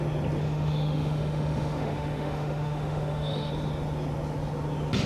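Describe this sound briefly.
Steady low hum of gym background noise, with two faint short high squeaks.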